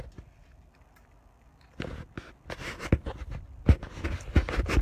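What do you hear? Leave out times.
Handling noise of a RAM handlebar mount being worked onto a motorcycle handlebar by hand.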